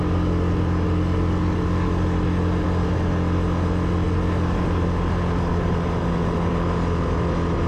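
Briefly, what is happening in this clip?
ATV engine running steadily under way.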